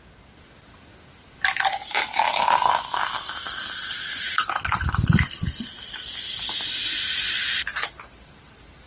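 Cola poured from a can into a glass of ice: a splashy pour with clicks from the ice, then a steady fizzing hiss that cuts off suddenly about eight seconds in.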